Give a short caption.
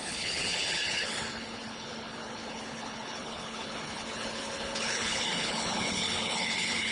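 Vertical hydraulic baler running, its electric motor and hydraulic pump driving the ram down onto a chamber of textile scraps.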